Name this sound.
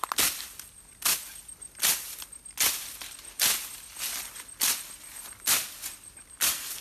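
blade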